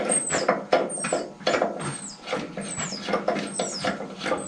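Short high-pitched squeaks that fall in pitch, each with small clicks, repeating about twice a second, from the lower blade-guide assembly of a Delta 14-inch bandsaw as its slot-headed screws are worked loose with a flathead screwdriver.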